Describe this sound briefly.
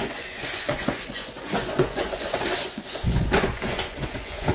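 Cardboard shipping box being handled and its top flaps pried open.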